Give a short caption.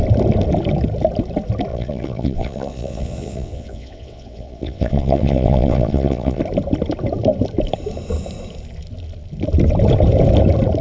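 Scuba diver breathing through a regulator, heard underwater through the camera housing.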